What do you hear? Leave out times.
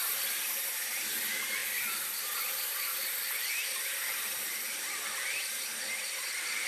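Outdoor park ambience: a steady high-pitched hiss, like insects, with many faint short chirps scattered through it.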